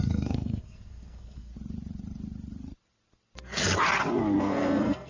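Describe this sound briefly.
Leopard calling.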